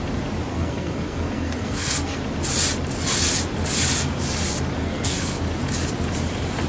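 A spiral sketchbook being turned and slid about on a wooden desk: about eight short, dry paper swishes, starting about one and a half seconds in.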